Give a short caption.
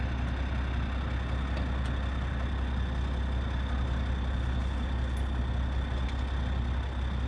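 Large truck engine idling steadily: a deep, even hum with a thin high whine held above it.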